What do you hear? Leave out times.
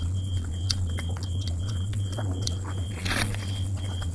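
Puppies moving about and chewing on a plastic tarp: scattered light clicks and ticks.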